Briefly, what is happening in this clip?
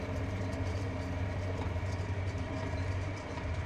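Farm tractor's diesel engine running at a steady speed, a constant low hum with no change in pitch.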